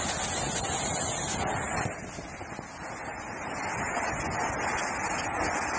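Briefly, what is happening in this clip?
Steady rushing noise of a waterfall, with its wind buffeting the microphone.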